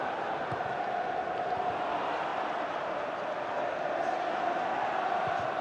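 Football stadium crowd: a steady din of fans singing and chanting, with one sustained note running through it.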